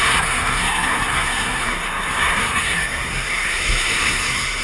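Wind rushing over the microphone on a fast downhill run, with a low rumble underneath and a brief low thump about four seconds in.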